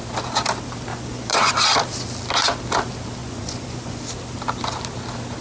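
Short rustles and crinkles of plastic and paper packaging as gloved hands handle the contents of a catheter kit, in a few brief bursts, the strongest about one and a half and two and a half seconds in, over a faint steady low hum.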